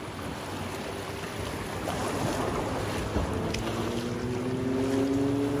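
River water rushing and splashing around a kayak's hull as it runs through a shallow riffle, with wind buffeting the microphone. A faint held tone, slowly rising, comes in about three seconds in.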